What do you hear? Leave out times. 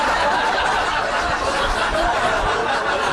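Many voices laughing and chattering at once, a dense and steady din.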